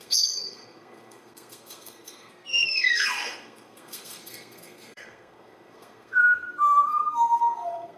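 African grey parrot whistling: a short high chirp, then a long falling whistle, then four notes stepping down the scale.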